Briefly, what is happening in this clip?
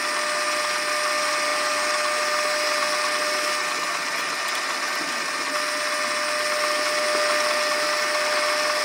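Metal lathe running steadily with a constant whine while a twist drill in the tailstock chuck bores into the spinning metal bar, cutting off curled chips.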